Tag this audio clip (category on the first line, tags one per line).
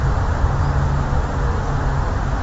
Soundscapes > Nature
field-recording
natural-soundscape
nature
phenological-recording
raspberry-pi
soundscape